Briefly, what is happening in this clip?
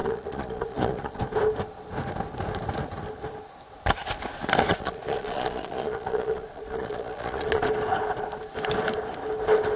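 Strong gusty wind rushing and buffeting the microphone, rising and falling in gusts, with a steady whistling note held through it and the surf rumbling underneath.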